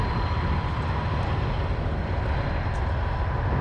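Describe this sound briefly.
Truck stop ambience: a steady low rumble of diesel semi trucks running.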